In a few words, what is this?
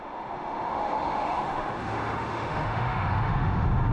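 car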